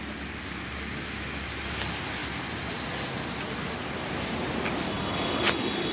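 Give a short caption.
Street traffic.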